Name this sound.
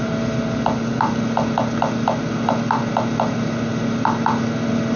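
touchscreen keyboard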